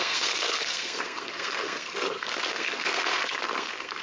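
A hooked silver bream splashing and thrashing at the water's surface as it is drawn into the shallows: irregular splashing with a louder splash near the end as it comes out of the water.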